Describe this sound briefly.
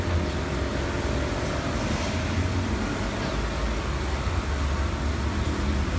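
Steady low drone of running ventilation machinery.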